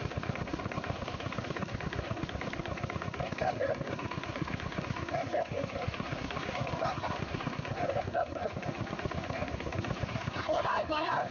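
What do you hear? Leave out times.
Kubota tractor's diesel engine running steadily under load through a muddy paddy field, its firing beats rapid and even.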